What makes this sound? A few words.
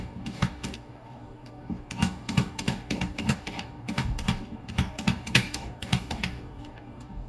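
vegetable peeler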